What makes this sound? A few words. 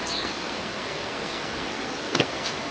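ambience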